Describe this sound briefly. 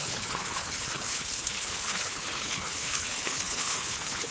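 A herd of horses running through grass: an even rustling haze with a few sharp hoof clicks.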